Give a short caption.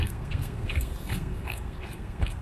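Footsteps of a person walking at an even pace on a concrete path, a steady run of regular steps.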